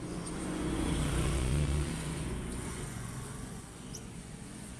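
A motor vehicle's engine goes by, its low hum swelling to a peak about one and a half seconds in and then fading.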